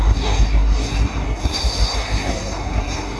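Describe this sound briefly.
Pair of CN EMD diesel locomotives, an SD75I leading an SD70M-2, drifting closer with no train behind them: a steady deep diesel rumble.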